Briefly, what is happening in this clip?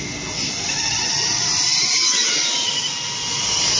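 1/10-scale on-road RC car driving past at speed.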